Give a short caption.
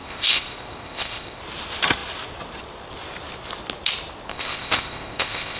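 Dry dead branches cracking and snapping as they are broken and pulled about by hand, with footsteps crunching in dry leaf litter.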